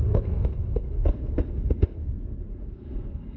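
Aerial fireworks shells bursting overhead: a string of sharp bangs over a low, continuous rumble, easing off for a moment, then a dense run of bangs near the end.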